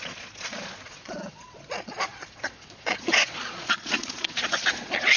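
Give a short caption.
Long-tailed macaques squealing and screeching.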